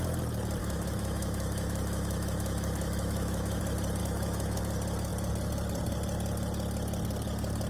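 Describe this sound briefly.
Farmall 656 tractor's gasoline six-cylinder engine running steadily.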